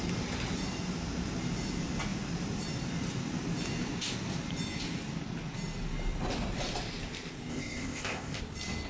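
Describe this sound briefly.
Electric tram approaching at low speed and drawing in alongside the platform, its running noise on the rails and its motor hum growing steadily louder as it comes close.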